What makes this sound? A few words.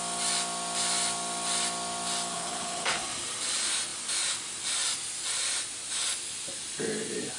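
airbrush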